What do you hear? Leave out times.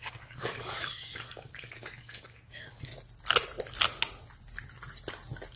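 Small dogs crunching and chewing treats: a scatter of short, irregular crunches and clicks.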